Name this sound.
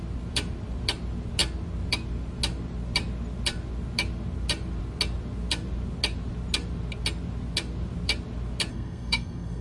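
clock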